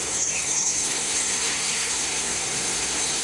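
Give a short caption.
Steady forge-shop machinery noise.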